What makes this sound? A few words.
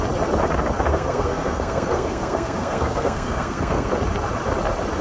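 electric motorbike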